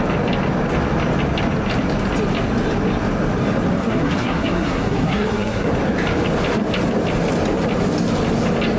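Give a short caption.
Historic 1947 PCC streetcar running on its rails: a steady low running hum from the motors and gearing that drifts in pitch as the speed changes.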